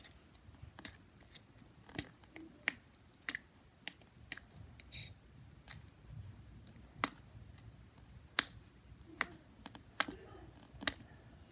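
Slime being poked and squeezed with fingers, giving short, sharp clicking pops at uneven intervals, about one or two a second.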